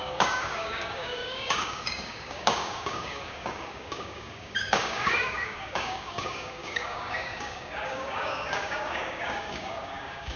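Badminton rackets striking a shuttlecock during a rally: sharp cracks a second or more apart, the loudest four in the first half, ringing in a large hall.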